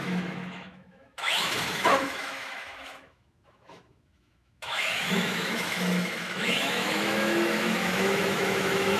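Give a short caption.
Traxxas Slash 4x4 RC truck revving with its wheels spinning in the air: the electric drivetrain whirs while the onboard audio speaker plays a simulated engine sound. After a couple of short bursts and a brief silence, it revs up repeatedly in rising sweeps.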